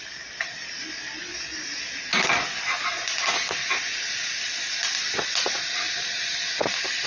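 Chana dal and urad dal frying in hot sesame oil with popped mustard seeds: a faint steady sizzle that grows louder about two and a half seconds in, with scattered sharp pops and crackles.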